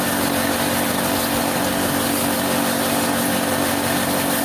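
Steady low mechanical hum over a faint hiss: room tone with no distinct events.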